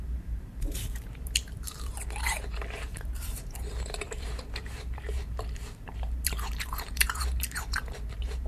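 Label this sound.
chewing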